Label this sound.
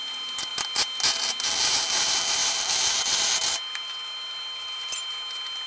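welder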